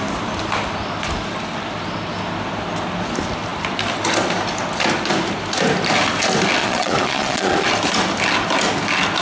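Flat mop worked up and down through the slot of a plastic self-wringing mop bucket: a run of short scraping strokes, about two a second, starting about three and a half seconds in.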